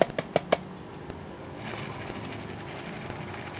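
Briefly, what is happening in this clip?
Steady hum of a small electric air pump feeding a homemade vapour-fuel torch, broken by sharp clicks.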